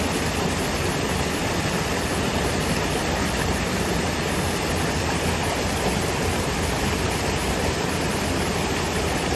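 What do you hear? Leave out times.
Water of an ornamental fountain running steadily over rocks in a shallow stream bed, an even wash of water noise with no breaks.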